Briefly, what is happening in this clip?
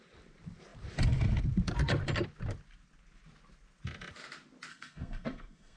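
An old mountain hut's door being opened and someone stepping inside.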